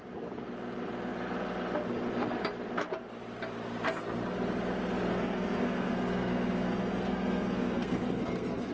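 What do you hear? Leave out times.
Bobcat E35 mini excavator's diesel engine running and growing louder as it works under hydraulic load while the bucket digs up sod. A few sharp metal clanks from the bucket stand out.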